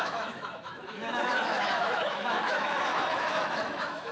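A comedy club audience laughing together, fading briefly about a second in and then swelling again.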